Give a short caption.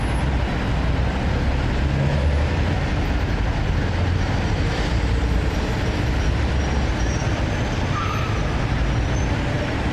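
New York City street traffic: a dense, steady wash of passing vehicles with a heavy low engine rumble underneath.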